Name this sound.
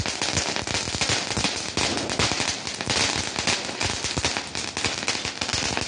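firecracker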